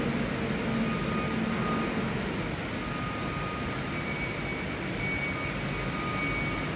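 Cat 2C5000 LPG cushion forklift running, with its engine and hydraulics working the raised mast: a steady, loud drone. A faint whine in it eases off about two and a half seconds in.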